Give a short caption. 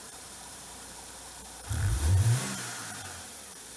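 BMW N42 1.8-litre four-cylinder Valvetronic engine running.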